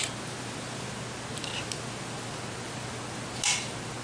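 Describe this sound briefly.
Stainless-steel wire ground-glass-joint clip clicking and tapping against glassware.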